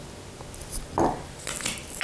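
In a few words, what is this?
kitchen handling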